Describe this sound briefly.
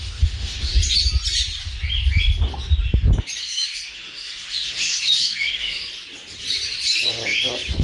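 A brood of forpus parrotlet chicks chirping rapidly and continuously in shrill, overlapping calls. A low rumble from the box being handled comes and goes underneath.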